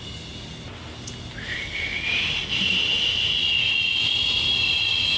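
Drum room-mic track played through the bx_refinement plugin's solo filter, so only the band the plugin cuts is heard: a high, thin, whistling hiss that comes in about one and a half seconds in, slides up in pitch, then holds steady. These are the harsh "really gross whistles" being removed from the drum room channel.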